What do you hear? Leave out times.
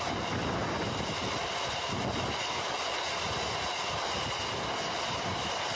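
Freight train of open box wagons behind an electric locomotive passing close by: a loud, dense rush of wheels clattering over the rail joints.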